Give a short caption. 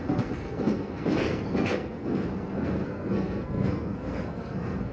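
Freight train of open steel wagons rolling past close by: a steady rumble with the clickety-clack of wheels over rail joints.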